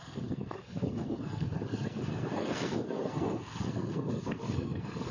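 Travelling noise from a vehicle moving along a road: an irregular low rumble of wind buffeting the microphone over engine and tyre noise, with a brief hiss about halfway through.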